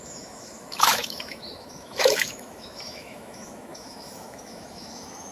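Two short splashes in shallow water, a little over a second apart.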